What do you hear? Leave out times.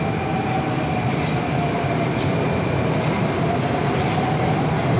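Moscow Metro 81-760 "Oka" train pulling into the station and stopping.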